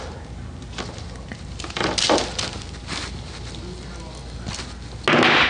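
Handling of car wiring and small fittings: soft rustles and light clicks, with a brief louder rustle about two seconds in and a short, loud hissing burst near the end.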